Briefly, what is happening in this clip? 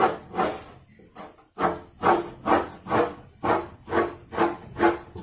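Graphite pencil stroking over drawing paper on a wooden drawing board, retracing sketch lines to make them clearer.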